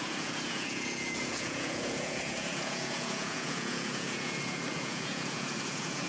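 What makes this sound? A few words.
traffic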